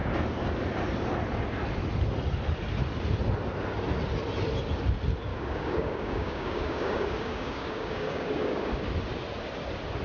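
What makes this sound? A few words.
jet engine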